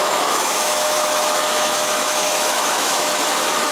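Wet-and-dry vacuum cleaner motor running steadily with a constant whine, sucking up dirt.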